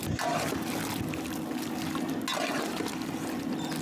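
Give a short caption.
A large metal ladle clinking and scraping in a big cooking pot as a curry is stirred.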